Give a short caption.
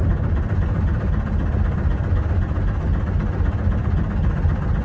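An engine running steadily, a low drone with no change in speed.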